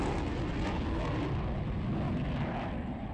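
Jet noise from a Eurofighter Typhoon FGR4's twin EJ200 turbofans, very loud at first and fading steadily as the fighter flies away, the hiss at the top dying off first and leaving a low rumble.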